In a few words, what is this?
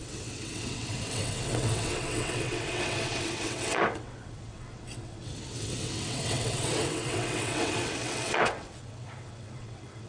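knife cutting sand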